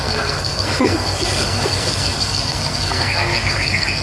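An insect chirring in the trees, a high-pitched, fast and evenly pulsed call that never stops. A brief, louder sound breaks in about a second in.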